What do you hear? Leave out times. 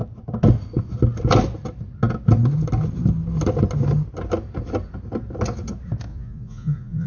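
Screwdriver and hands working on the metal chassis of a dbx 1BX signal processor: irregular clicks, taps and knocks as screws are undone and the cover and panels are handled.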